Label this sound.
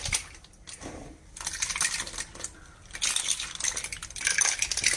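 clam shells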